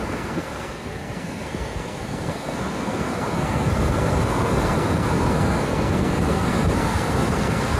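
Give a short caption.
Pacific Ocean surf breaking and washing up a sandy beach in two loud swells.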